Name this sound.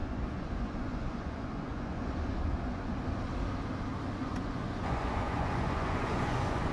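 car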